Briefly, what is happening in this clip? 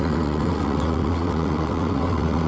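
Fendt 415 Vario tractor's six-cylinder diesel engine running steadily under load, pulling a Kverneland ED85 four-furrow mounted plough through the soil. The sound grows gradually louder as the tractor draws nearer.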